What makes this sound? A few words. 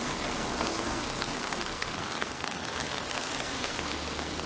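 motorcycle engine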